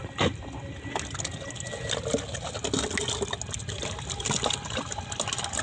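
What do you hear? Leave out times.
Thick wet mud squelching and sloshing as hands dig and grope through it, with irregular sharp wet slaps and knocks.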